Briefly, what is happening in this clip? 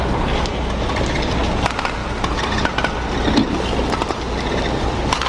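Badminton rally.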